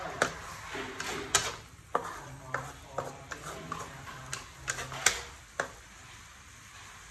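Wooden spatula knocking and scraping against a metal frying pan while stir-frying shredded egg and pickled mustard greens, in irregular clacks about every half second that stop about five and a half seconds in.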